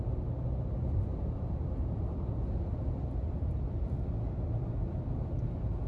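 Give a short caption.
Steady low rumble of a car driving on the road.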